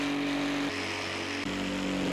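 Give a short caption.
Corded jigsaw cutting through thick pippy oak, its motor running loud and steady under load.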